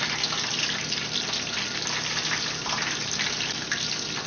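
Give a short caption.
Panko-breaded chicken katsu cutlets deep-frying in a pan of oil: a dense, steady crackling sizzle, the oil hot enough that the breading browns very quickly.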